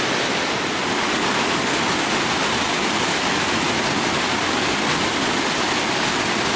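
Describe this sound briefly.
Steady rushing roar of a waterfall and whitewater pouring through a narrow rock gorge.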